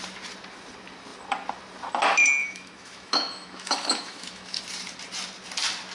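Cutlery and dishes clinking together in a handful of separate knocks, the loudest about two and a half seconds in with a short ring.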